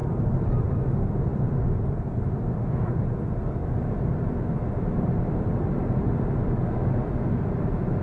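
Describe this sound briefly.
Car driving at steady road speed, heard from inside the cabin: a constant low rumble of engine and tyre road noise with a faint engine hum.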